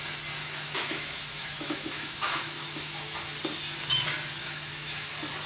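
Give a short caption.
Hands unscrewing and handling the metal fuel-valve knob and brass fitting of a fogging machine: a series of small metallic clicks and scrapes.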